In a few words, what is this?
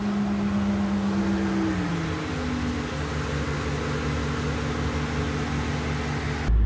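compressor engine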